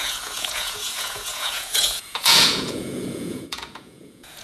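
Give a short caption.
A wooden spoon stirring and scraping honey and sugar in a stainless steel saucepan.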